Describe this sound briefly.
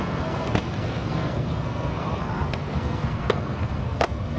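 A field of winged sprint cars racing on a dirt oval, their methanol-burning V8 engines running together in a steady, dense din.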